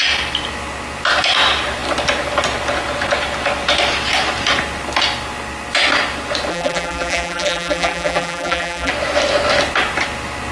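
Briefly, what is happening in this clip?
Ratchet wrench clicking and a steel socket clinking as the bearing end plate bolts on a manual transmission case are run down, in irregular bursts of short ticks and knocks.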